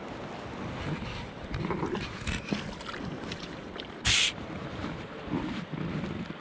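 Shallow river running over stones, with small splashes and knocks from the fish and landing net being handled at the water's edge. A short, loud burst of noise comes a little after four seconds in.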